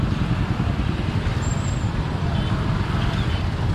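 Steady motorcycle riding noise: wind rushing over the rider's microphone mixed with the motorcycle's engine and tyre noise at road speed.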